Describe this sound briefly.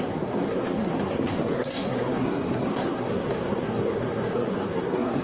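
A few faint clicks and taps of small plastic and metal parts being handled during assembly.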